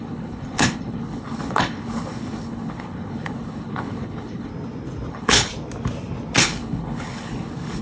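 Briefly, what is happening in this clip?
Plastic bottom cover of a laptop being pressed back onto the chassis, its snap clips clicking into place: about six sharp clicks at uneven intervals, with a few fainter ticks between them.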